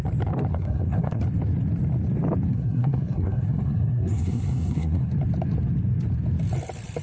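Wind and road rumble heard while cycling, a loud low rumble that drops away about six and a half seconds in. There are two spells of hiss, a short one about four seconds in and a longer one near the end.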